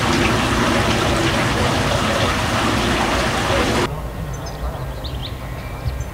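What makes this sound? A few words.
fountain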